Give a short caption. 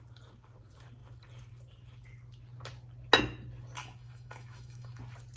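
Eating by hand: chewing, and fingers mixing and scooping rice with daal on a plate, with a few sharp clinks of plates and a glass bowl.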